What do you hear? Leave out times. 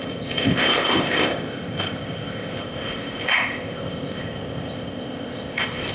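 Kitchen handling noises: plastic wrap rustling as it comes off a plastic mixing bowl, and a rubber spatula and utensils clicking and knocking against the bowl and countertop. The knocks are scattered.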